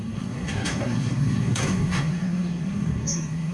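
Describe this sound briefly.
Light knocks and rattles from a baby macaque clambering on the wire mesh of its cage.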